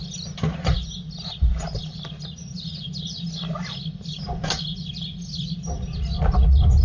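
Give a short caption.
Birds chirping over a few door knocks and clicks.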